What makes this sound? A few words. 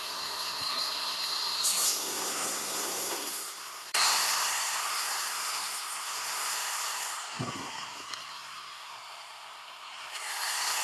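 power tool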